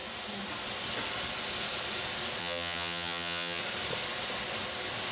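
Eggplant frying in a hot pan: a steady sizzle.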